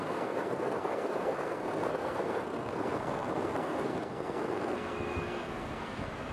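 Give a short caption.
A steady outdoor rushing noise.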